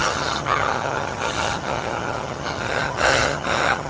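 A woman crying quietly, with several short gasping, breathy sobs.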